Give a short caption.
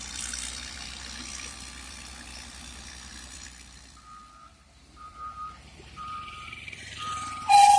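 Caterpillar motor grader's engine running.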